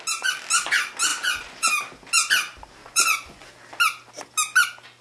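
A Siberian husky chewing a squeaky plush toy, setting off a rapid run of short, high squeaks, about three a second.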